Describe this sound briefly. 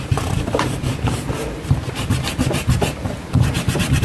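A rubber eraser scrubbed back and forth over paper in quick, soft strokes, rubbing out pencil lines.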